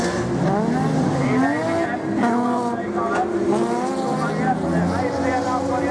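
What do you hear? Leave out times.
Several folkrace cars racing together, their engines revving up and down in overlapping rising and falling notes.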